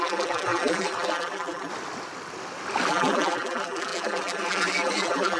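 Small sea waves lapping and washing onto a shallow sandy shore, with one wave surging in louder about halfway through.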